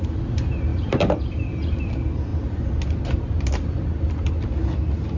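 Scattered clicks and light knocks of hand tools and small parts being picked up and set down on the car, over a steady low rumble.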